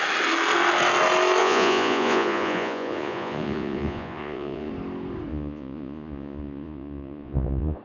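Cars at full-throttle race acceleration, most likely a supercharged V8 Dodge Hellcat and a supercharged V8 Cadillac CTS-V. The engine note climbs and then drops as the cars pull away and fade. A short, heavy low thump comes near the end.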